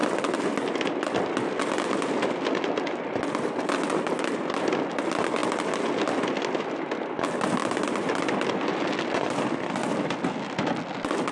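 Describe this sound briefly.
Fireworks display: aerial shells bursting in a dense, continuous barrage with crackling.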